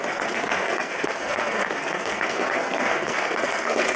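Audience applauding, with one person clapping close by, about four sharp claps a second, over the haze of many hands.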